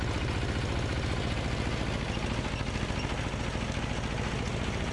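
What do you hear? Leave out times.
Small single-cylinder diesel engine running steadily, driving a paddy thresher as bundles of rice stalks are fed into its drum.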